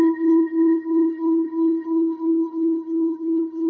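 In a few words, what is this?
singing bowl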